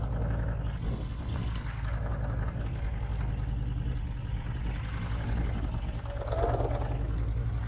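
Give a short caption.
Cruiser motorcycle engine running as the bike rides along, with wind rushing over the helmet-mounted microphone; a steady low rumble.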